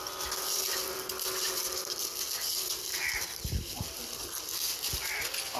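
Dry crackling and rustling as a cauliflower is broken apart by hand and monkeys move over dry leaf litter, with a few short, soft calls from rhesus macaques.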